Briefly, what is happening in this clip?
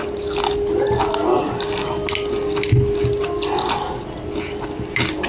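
Eating rice by hand: fingers squeezing and mixing rice against a plate, with scattered crackling chewing and biting sounds.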